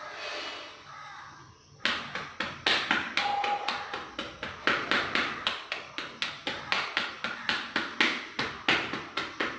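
Small hand fork raking and breaking up soil in a shallow metal tray, its tines scraping and tapping on the tray. Rapid regular strokes, about three a second, begin about one and a half seconds in.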